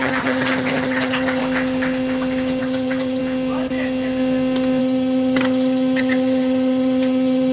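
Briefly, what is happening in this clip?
A faint, steady electric hum with a higher overtone from the stage amplification.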